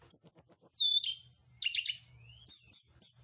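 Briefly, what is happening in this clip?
Hill blue flycatcher singing in a rich run of rapid, sliding high whistles and trills. The phrases come in bursts.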